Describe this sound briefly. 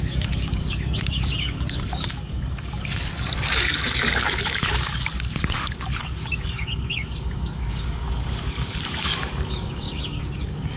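Water sloshing and dripping as a wet cast net is handled and gathered up in shallow creek water, with a few louder spells of splashing.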